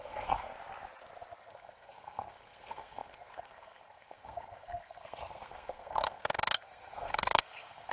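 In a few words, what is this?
hammer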